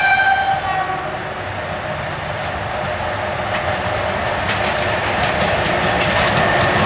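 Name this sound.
electric locomotive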